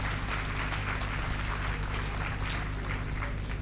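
Audience applauding in a club hall, the clapping thinning out and dying away toward the end, over a low steady hum.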